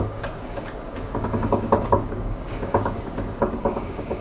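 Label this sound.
cat tree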